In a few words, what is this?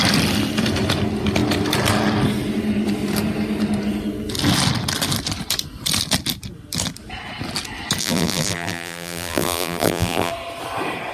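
toy train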